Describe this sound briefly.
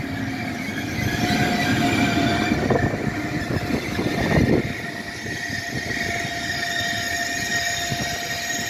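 ICE high-speed electric trains moving along a station platform.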